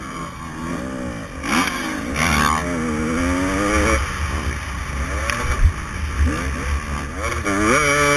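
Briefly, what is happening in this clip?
Motocross dirt bike engine revving up and down over and over as the rider opens and closes the throttle around the track.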